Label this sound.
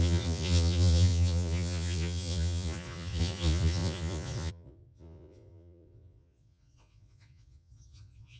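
water tap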